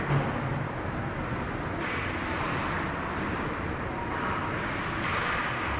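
Ice hockey rink noise during a game: a steady rush of noise with swelling hiss, and a short low thud about half a second in.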